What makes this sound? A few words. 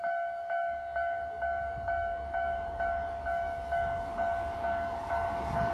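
railroad crossing bell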